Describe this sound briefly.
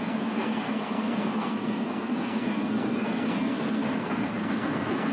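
Intermodal freight train rolling past at a steady speed, its steel wheels clacking over the rail joints under a continuous rumble.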